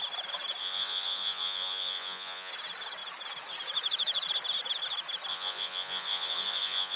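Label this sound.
cricket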